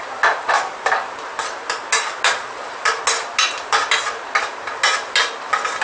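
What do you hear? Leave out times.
A metal spoon scraping and clinking against a stainless steel kadai as cashews are stirred while they fry in ghee.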